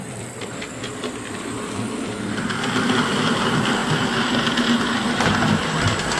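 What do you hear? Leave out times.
Hornby OO gauge A4 'Mallard' model locomotive running along the track: its small electric motor hums steadily and its wheels click lightly on the rails. The sound grows louder as the locomotive comes closer.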